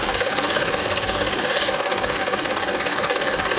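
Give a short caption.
A home-movie film projector running: a steady mechanical clatter and whirr.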